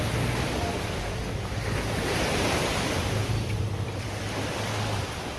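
Sea surf washing onto a sandy beach, the noise swelling to a peak about halfway through, with wind on the microphone and a steady low hum underneath that fades out near the end.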